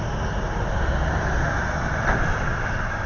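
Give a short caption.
A passing motor vehicle.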